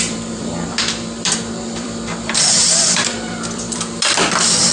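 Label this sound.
cordless drill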